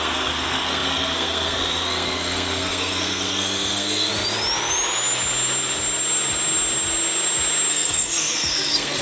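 Turbocharged Cummins inline-six diesel at full throttle on a chassis dyno, its pitch climbing slowly under load. The turbo whistle rises to a very high pitch, holds, then drops away about a second before the end as the pull ends. The run is made with air pressure on the fuel tank to cure fuel starvation.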